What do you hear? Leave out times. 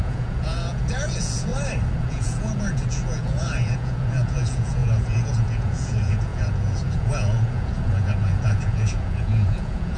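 Car cabin noise while driving at highway speed: a steady low road and engine drone.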